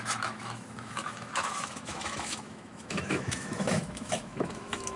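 Handling noises: a run of light clicks, knocks and rustles as a payment card is put into a card reader at a drive-through window. A faint steady tone begins near the end.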